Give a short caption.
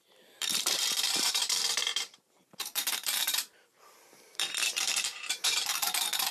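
A marble rolling and rattling down a long marble-run tube, in four stretches with short gaps between them.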